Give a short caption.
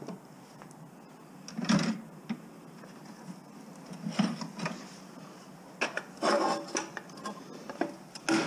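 Scrap metal parts clinking and clattering in irregular bursts as an item is taken apart by hand.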